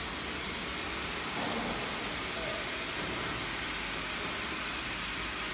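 Automatic labelling machine running, its conveyor and electric motor giving a steady hiss-like noise.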